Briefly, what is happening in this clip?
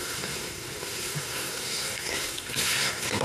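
Hands pressing and kneading thick slime, giving dense runs of sharp crackling pops as trapped air bursts.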